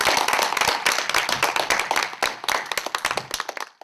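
Applause from a small group of people clapping, dense at first, thinning out over the last second and then cutting off abruptly.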